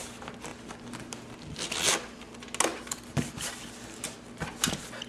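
Leather motorcycle saddlebag being handled and fitted over the rear fender: irregular rustling and scraping of the leather, with a few sharp clicks near the end.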